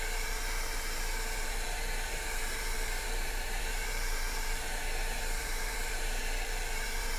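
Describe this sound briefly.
Handheld hot-air blower switched on and running steadily.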